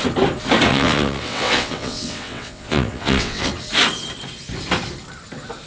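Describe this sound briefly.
Hand work on a building site: irregular knocks and clunks of materials and tools being handled.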